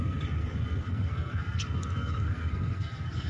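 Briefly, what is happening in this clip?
Wind buffeting a phone microphone as a continuous, gusting low rumble, with a faint steady high tone and a few faint short chirps over it.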